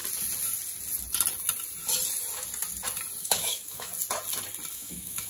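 A slotted metal ladle scraping and knocking against a metal kadai, several times, as oil-fried brinjal pieces are scooped out, over a faint sizzle of hot oil.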